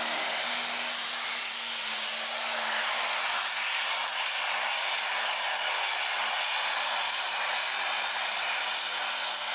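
Light Pro Stock pulling tractor's turbocharged diesel engine running at full throttle under load as it pulls the sled down the track, loud and steady.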